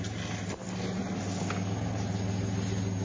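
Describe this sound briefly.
Nissan Frontier pickup's engine running steadily at low revs as it crawls along a muddy, rutted dirt track.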